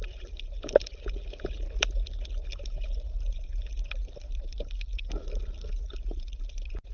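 Underwater water ambience: a steady low rumble of moving water with many small scattered clicks and crackles.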